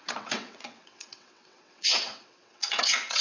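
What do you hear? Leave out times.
Large plastic building bricks clicking and clattering as they are handled and snapped together, in short bursts with quiet gaps between.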